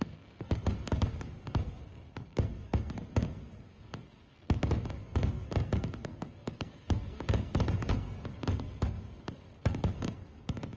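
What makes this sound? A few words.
fireworks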